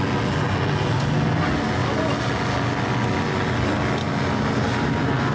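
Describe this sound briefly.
Busy street crowd: many people talking at once over running vehicle engines, a steady, unbroken din.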